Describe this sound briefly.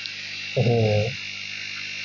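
Steady electric hum with a constant hiss from running aquarium pumps and aeration.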